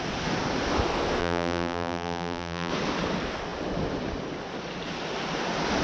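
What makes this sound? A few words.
ocean surf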